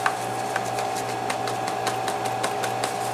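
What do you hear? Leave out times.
Old thread being picked out of a leather holster's stitch line with a slim metal tool.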